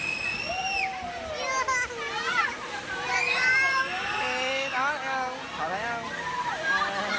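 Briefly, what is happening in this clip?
Overlapping voices of riders on a spinning chair swing ride, mixing shouts and chatter with several long, high drawn-out yells.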